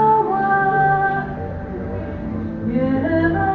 Franciscans chruch, Przemyśl, Poland - (75 BI) Prayers
Binaural recording of prayers at the door of Franciscan's Church entrance during a sermon on the first of Catholic Christmas.
Recorded with Soundman OKM on Sony PCM D-100